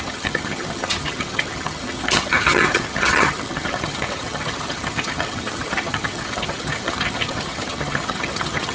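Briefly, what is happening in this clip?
Instant tteokbokki simmering in a pot: faint, steady bubbling and popping of the sauce.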